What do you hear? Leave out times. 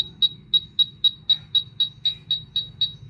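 UNI-T UT387E wall scanner beeping in metal-scanning mode.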